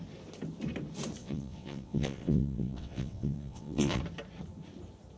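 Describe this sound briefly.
Scattered knocks, thuds and scrapes of someone working at a pickup truck bed propped on wooden sawhorses.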